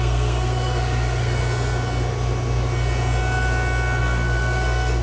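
Floor-standing jointer running steadily, a low hum with a steady whine above it, as the edge of a large wooden slab is fed across its cutterhead.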